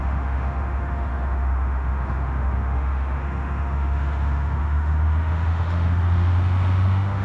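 City traffic noise: a steady rush with a strong low engine hum. The hum rises a little in pitch and grows louder about two-thirds of the way through, then eases near the end.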